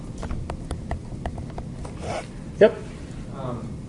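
Light, irregular clicks and taps of a stylus on a tablet screen while words are written by hand, with a short vocal sound from the lecturer a little under three seconds in.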